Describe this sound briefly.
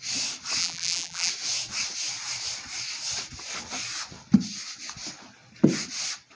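A whiteboard duster wiping marker writing off a whiteboard, in rapid back-and-forth scrubbing strokes.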